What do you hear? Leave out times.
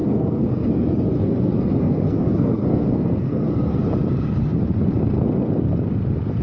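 Wind rushing over the microphone on a moving motorcycle, mixed with the motorcycle's engine running steadily as it rides along a gravel road.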